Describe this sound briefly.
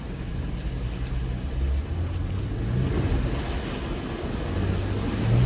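Jeep engine and drivetrain running at low speed over an off-road trail with a steady low rumble.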